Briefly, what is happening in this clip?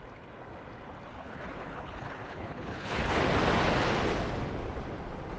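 Ocean surf breaking on a rocky shore: a steady wash of sea water.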